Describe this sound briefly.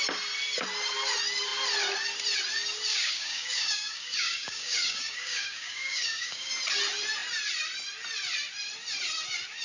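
A power tool working wood, its whine dipping and recovering in pitch again and again as it bites in, with sharp clicks and knocks in between.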